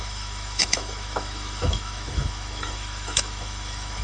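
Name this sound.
computer keyboard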